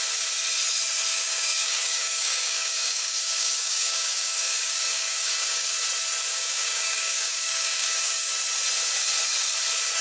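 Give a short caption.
Sandblasting cabinet's blast gun firing abrasive grit at a Tonka toy truck's steel cab to strip its paint.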